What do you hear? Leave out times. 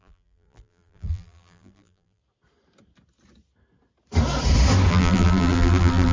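1972 Triumph TR6's straight-six engine starting from cold.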